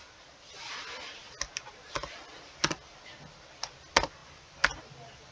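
Computer keyboard typing: single keys pressed one at a time, about seven separate sharp clicks spaced unevenly over the last four seconds.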